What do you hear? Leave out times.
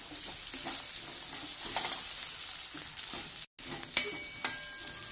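Green peas frying in oil in a metal kadai, sizzling, while a flat metal spatula stirs them and scrapes against the pan.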